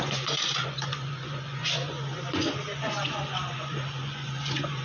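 Wet pieces of goat trotter knocking and clinking as they are put into a steel pressure cooker: a few separate knocks, the loudest about two and a half seconds in.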